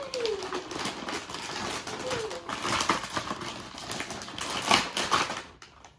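Plastic and cardboard toy packaging crinkling and crackling as it is opened and handled: a dense run of quick rustles and snaps that thins out near the end.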